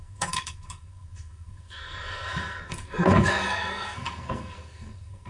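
A metal baking pan scraped across the table and set down with one loud clank that rings briefly, after a light knock about half a second in.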